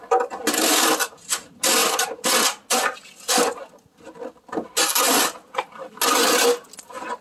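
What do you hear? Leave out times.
Snow shovel scraping and scooping snow off wooden steps.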